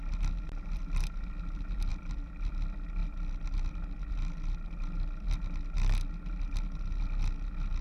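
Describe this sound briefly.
Steady rumble of wind and road vibration on a camera riding along on a road bicycle, with scattered short knocks and rattles from bumps in the road.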